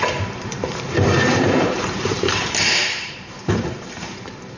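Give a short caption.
Packaging being handled: a cardboard box and a plastic-bagged kitchen spiralizer are pulled out and set down on a wooden tabletop.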